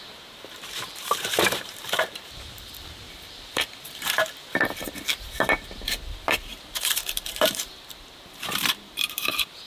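Split firewood logs knocking and clattering against one another and against the brick floor as they are stacked inside a mud oven: an irregular run of sharp wooden knocks that stops suddenly near the end.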